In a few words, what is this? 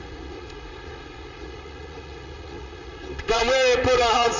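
speech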